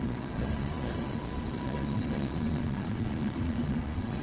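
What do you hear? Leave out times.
Intercity passenger train arriving behind an E414 electric locomotive.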